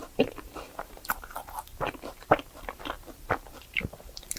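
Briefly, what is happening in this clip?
Close-miked biting and chewing of a crisp croffle (croissant-dough waffle): a steady run of small crackling crunches.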